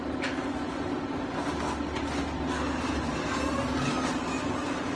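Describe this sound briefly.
Tanning bed running: a steady hum from its cooling fans and lamps. A few light knocks sound over it as the canopy is pulled down and closed.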